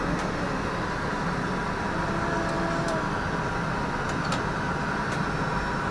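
Steady cockpit noise from an Airbus A300-600 full-flight simulator's sound system: an even engine and airflow rush with a faint steady hum, broken by a few faint clicks.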